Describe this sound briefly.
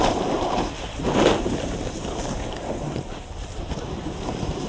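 Wind rushing over the microphone while a snowboard slides across snow.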